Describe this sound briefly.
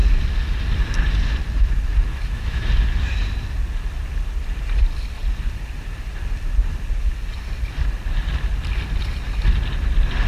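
Wind buffeting the microphone in a steady, gusting rumble.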